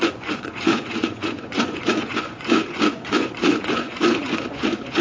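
Shoppers' footsteps and indistinct voices in a busy indoor entrance hall: irregular light clicks and knocks, about two or three a second, with short snatches of distant talk.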